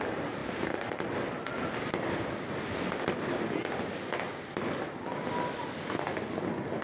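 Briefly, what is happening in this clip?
Many fireworks and firecrackers bursting across the city at once: a dense, unbroken crackle and popping, with sharper single bangs standing out now and then.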